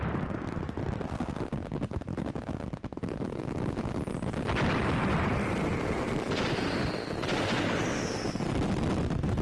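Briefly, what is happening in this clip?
Fireworks display: a continuous barrage of shells bursting, booming and crackling, with a few short falling whistles among the bursts.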